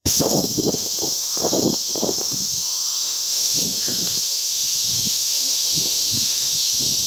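Steady, shrill, high hiss of a summer cicada chorus, starting after a brief silence, with distant voices murmuring underneath.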